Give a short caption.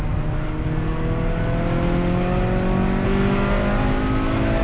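Honda Integra Type R DC2's 1.8-litre DOHC VTEC four-cylinder engine under acceleration, heard from inside the cabin.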